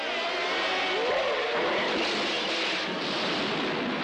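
Late-1970s Formula One cars' engines at racing speed on archive race footage: a dense, steady rushing noise with faint wavering engine tones.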